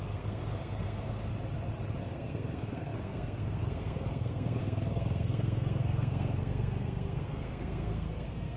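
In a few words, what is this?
vehicle engine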